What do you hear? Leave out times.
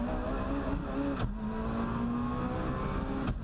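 Mitsubishi Lancer Evolution race car's turbocharged four-cylinder engine, heard inside the cabin while the car is driven hard on a circuit.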